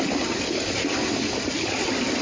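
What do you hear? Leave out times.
Hot spring water running and splashing over small natural cascades, a steady rush.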